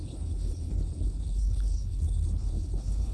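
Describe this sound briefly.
Outdoor insect sound: short chirps repeating in small groups.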